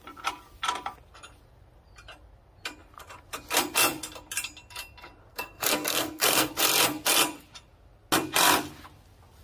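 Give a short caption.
Scattered clinks and knocks of metal parts and tools as a bandsaw mill's steel frame is fitted and bolted together.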